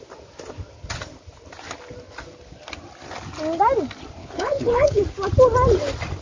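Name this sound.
speech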